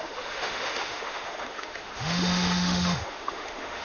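A mobile phone buzzes once for about a second on a wooden side table, a steady low buzz that starts and stops cleanly: an incoming call. Underneath is a faint steady wash of lake water.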